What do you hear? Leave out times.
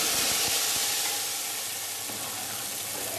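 Hot oil with browned fried onions poured into a pot of thick khichra, setting off a loud sizzle that starts suddenly and slowly dies down.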